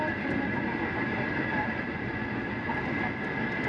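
Steady road and engine noise inside a car's cabin at expressway speed, an even rumble with a steady high hum.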